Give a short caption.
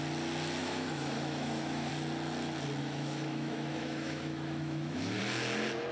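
Monster truck engine revving hard, its pitch climbing in steps and holding between throttle blips.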